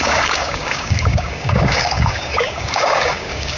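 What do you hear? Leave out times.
Bare feet wading through a shallow muddy pool, the water sloshing and splashing irregularly with each step, mixed with a few dull low thuds.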